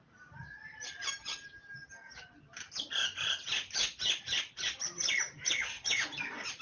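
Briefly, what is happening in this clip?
Common myna calling.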